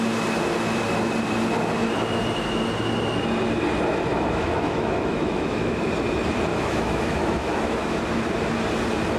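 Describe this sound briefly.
R160A subway train pulling out of the station and running past the platform.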